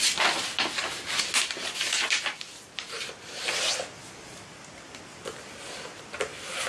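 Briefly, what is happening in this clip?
A sheet of printer paper being handled and folded on a tabletop: irregular bursts of rustling and crinkling with sharp crisp clicks as the paper is flexed, laid down and creased.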